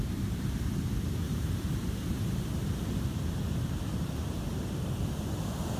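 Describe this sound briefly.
Heavy shorebreak surf crashing and washing up the sand in a continuous rush, with wind buffeting the microphone.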